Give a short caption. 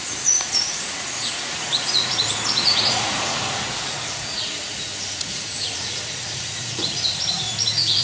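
Small birds chirping in quick repeated high notes over quiet background noise.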